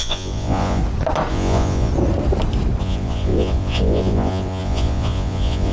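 Metal clicks and taps from a wrench unscrewing the Foster quick-connect fitting on an FX Crown air rifle's action, with a sharper clack about a second in as a wrench is set down on the bench, then small ticks of the fitting being turned out by hand.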